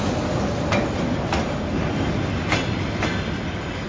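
Russian Railways passenger carriages rolling slowly past with a steady rumble. Their wheels click over rail joints in two pairs of clicks.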